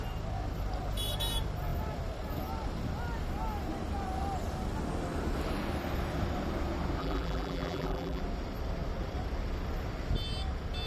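Highway traffic: the steady engine and tyre rumble of trucks, cars and motorcycles passing in a slow line, with short high-pitched horn toots about a second in and twice near the end.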